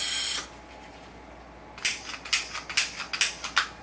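Kitchen torch that won't stay lit: a hiss of gas stops about half a second in, then from about halfway a quick run of igniter clicks, about five a second, that fail to light it.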